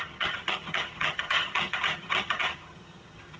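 Boiled raw banana being grated on a flat stainless steel hand grater: quick rasping strokes of the soft banana across the metal blades, about four a second, stopping a little after two seconds in.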